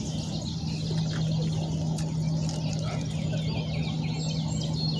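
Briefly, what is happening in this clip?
Outdoor ambience of small birds chirping and calling again and again over a steady low hum and background noise.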